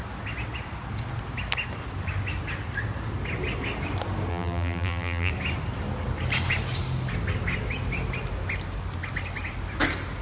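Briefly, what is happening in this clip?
Mallard ducks quacking in short runs of quick calls, over a low steady rumble.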